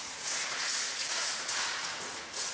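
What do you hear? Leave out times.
White card mask rustling and tapping as hands adjust it on a dancer's head.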